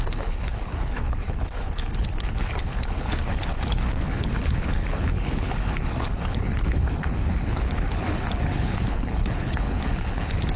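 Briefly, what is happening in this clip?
Mountain bike riding over a rough track, heard from a camera on the bike. Wind buffets the microphone in a steady low rumble, with a dense, irregular clatter of tyres and bike parts rattling over stones.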